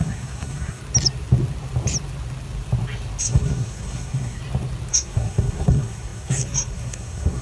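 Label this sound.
kingfisher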